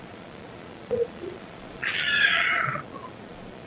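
A single high-pitched cry lasting about a second, about two seconds in, over faint room noise.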